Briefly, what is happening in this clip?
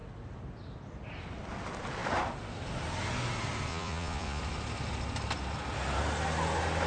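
A car engine and road noise.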